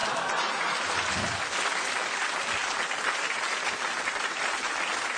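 Studio audience applauding steadily, with some laughter at the start, in response to a punchline.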